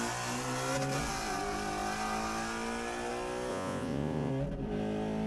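V8 engines at full throttle in a side-by-side race, heard from inside the cabin of a manual C6 Corvette with its LS3 V8 on headers and cold air intake. The engine note holds a loud, steady drone with slowly shifting pitch. It breaks briefly near the end.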